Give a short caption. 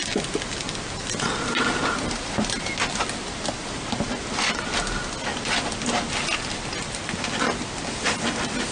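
Small plastic clicks and taps, irregular and scattered, as a plastic baseball bat is worked into an action figure's hand, with light handling rustle.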